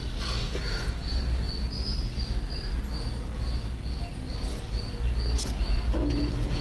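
A cricket chirping steadily, short high chirps about three a second, over a faint low rumble.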